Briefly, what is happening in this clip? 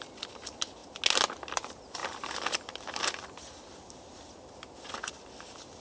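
Waterproof kit bag crinkling and rustling as it is handled, in scattered bursts with small clicks.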